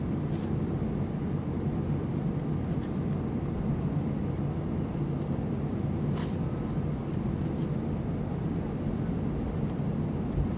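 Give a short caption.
Steady low rumble inside the cabin of an Airbus A320 as it taxis, its jet engines running at low taxi power.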